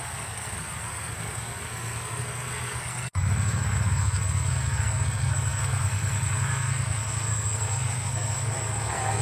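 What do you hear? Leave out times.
Insects trilling in one steady high-pitched buzz over a steady low hum.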